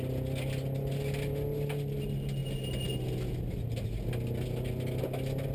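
Subaru rally car's flat-four engine pulling at steady revs, heard from inside the cabin, with gravel rattling and knocking against the car. The engine note dips about four seconds in, then climbs slowly near the end.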